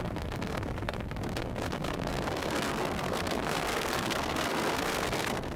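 Loud, steady wind buffeting the microphone over the rush of water and the engine noise of a KNRM rescue boat running at high speed.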